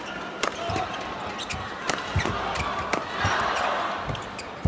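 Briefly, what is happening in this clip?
Badminton rackets striking a shuttlecock in a fast doubles rally: sharp, irregularly spaced hits over the noise of an indoor hall.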